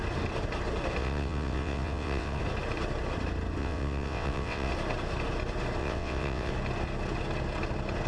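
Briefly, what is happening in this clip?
Polaris RZR side-by-side engine running under way, with wind and road noise on the open cab.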